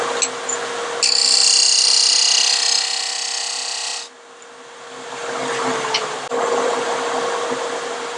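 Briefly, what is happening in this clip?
Wood lathe running with a steady hum while a turning tool cuts into a soft wooden disc.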